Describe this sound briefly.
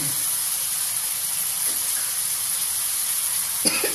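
Chopped chilies and tomatoes sizzling steadily in a wok.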